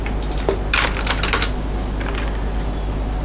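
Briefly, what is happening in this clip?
Typing on a computer keyboard.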